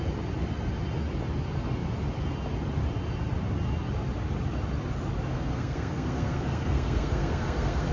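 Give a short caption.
Steady rumble of road traffic on the elevated roadways overhead, even and unbroken.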